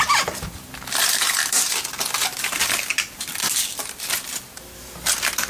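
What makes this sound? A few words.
knife chopping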